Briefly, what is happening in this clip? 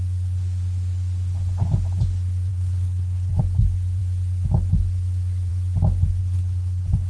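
Fifine SC3 USB mixer's RGB lighting button being pressed over and over, about seven presses, each a short click or quick double click, over a steady low electrical hum.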